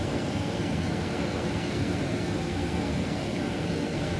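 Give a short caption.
Steady low rumble inside a moving Zurich tram: wheels running on the rails and the car's running gear, heard from the passenger cabin.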